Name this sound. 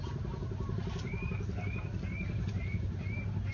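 bird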